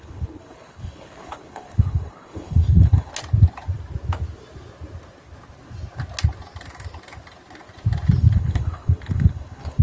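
Hands working a push button and knob on a board: a few sharp clicks, and two stretches of low, uneven knocking and rumbling, about one and a half to three and a half seconds in and again about seven and a half to nine and a half seconds in.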